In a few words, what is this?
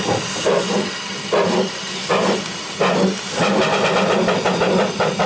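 steam locomotive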